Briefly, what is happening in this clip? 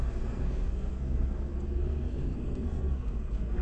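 Ford Ranger driving slowly over a rough dirt track, heard from inside the cab: a steady low engine and drivetrain rumble whose pitch rises and falls as the throttle changes, with tyre noise on the dirt and a few short knocks over bumps.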